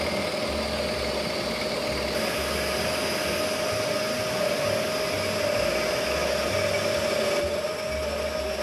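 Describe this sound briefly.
Axminster Professional AP535SS scroll saw running steadily, its fine blade cutting a curve in plywood.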